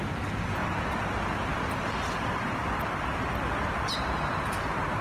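Steady hum of distant city traffic. A faint short high chirp comes about four seconds in.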